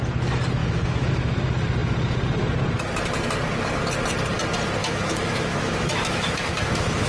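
Small portable generator running with a steady hum. After a cut about three seconds in, sharp clicks and scrapes of tongs and a spatula working on a hot pancake griddle, over a light hiss.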